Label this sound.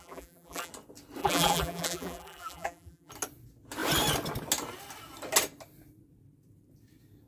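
lawnmower engine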